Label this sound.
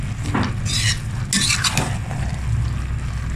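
spoon stirring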